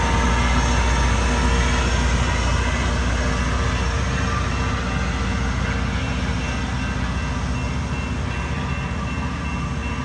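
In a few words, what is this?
train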